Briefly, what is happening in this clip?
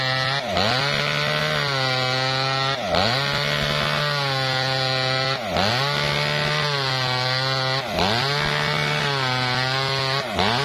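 Small two-stroke Maestro mini chainsaw ripping a coconut-palm trunk lengthwise at high revs.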